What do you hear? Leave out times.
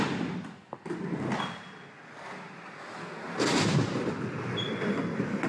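Skateboard on a concrete floor: wheels rolling with a series of sharp knocks and slaps as the board hits the ground, about six in all.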